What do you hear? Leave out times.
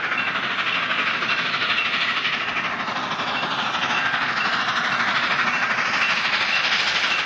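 Atlanta & West Point 4-6-2 Pacific steam locomotive No. 290 working past at close range: rapid rhythmic exhaust beats over steam hiss and wheel noise.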